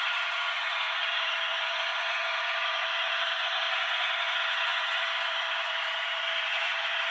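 Heljan OO gauge Class 52 Western model locomotive running past with its DCC sound decoder playing a steady diesel-hydraulic engine sound, mixed with the rolling noise of the model train on the track. The sound is steady and thin, with no bass.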